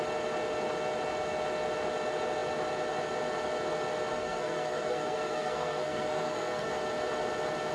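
Manual metal lathe running at speed, a steady hum with several constant tones, while a center drill in the tailstock is fed into the end of the spinning steel shaft.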